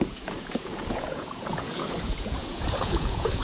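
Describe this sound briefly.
Gusty wind buffeting the microphone, an uneven low rumble.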